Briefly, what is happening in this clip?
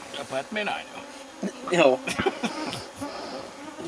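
Mosquitoes whining steadily around the microphone, a thin continuous buzz.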